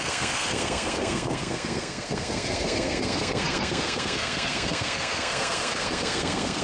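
Waves breaking and washing in over a black-sand beach, a steady rushing hiss of surf, mixed with heavy wind buffeting on the microphone.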